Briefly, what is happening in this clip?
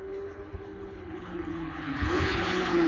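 Two cars driving past at speed, one after the other. Their engine notes rise and step in pitch at gear changes.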